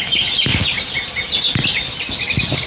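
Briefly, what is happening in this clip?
Small birds chirping and twittering throughout.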